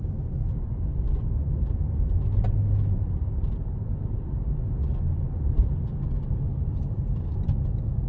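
Steady low rumble of a car's engine and tyres heard from inside the moving car, with faint scattered clicks.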